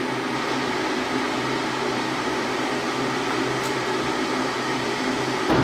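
Electric water boiler heating water: a steady rushing hiss with a faint hum under it, and one short knock near the end.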